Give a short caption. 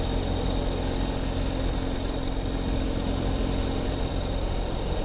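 Motorcycle engine running steadily while cruising, with constant wind and road noise.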